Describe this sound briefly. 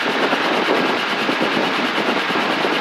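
Helicopter engine and rotor noise heard inside the cockpit.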